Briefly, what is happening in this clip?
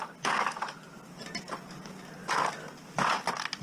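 Repeated hammer and bar blows on an aluminum extrusion lying on a concrete floor, knocking chunks of debris loose from it.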